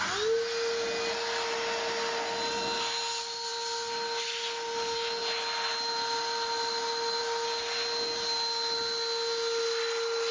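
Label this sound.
vacuum motor blower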